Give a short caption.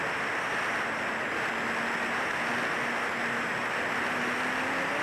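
Electric motor and propeller of a HEEWING T2 Cruza VTOL RC plane running in flight, under a loud, steady rush of air.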